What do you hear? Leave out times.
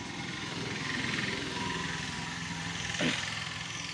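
Mahindra 585 XP Plus tractor engine idling steadily.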